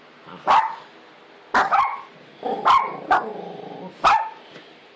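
Small dog barking: about half a dozen short, sharp barks at uneven intervals.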